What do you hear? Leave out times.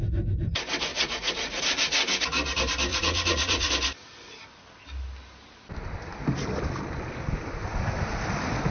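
A metal hand file rasping across the wooden grip of a canoe paddle in quick, even strokes, among other stretches of rubbing and scraping on the wood.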